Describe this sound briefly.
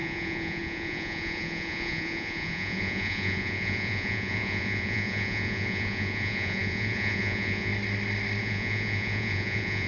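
Motorboat engine running steadily at speed while towing a water skier, over the constant rush of wake water and wind.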